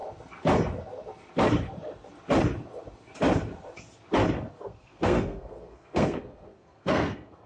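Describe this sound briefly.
Mechanical punch press stamping out a decorative metal strip.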